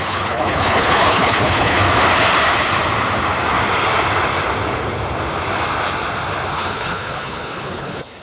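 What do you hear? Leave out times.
Jet engine noise of a Boeing 787-8 airliner on its runway roll, from its Rolls-Royce Trent 1000 turbofans.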